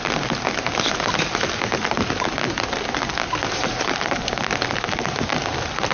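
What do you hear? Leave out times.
Steady rain falling, with many sharp individual drop hits close by.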